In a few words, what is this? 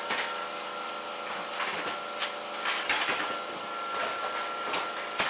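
sheet metal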